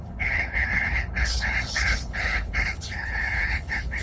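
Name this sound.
animal call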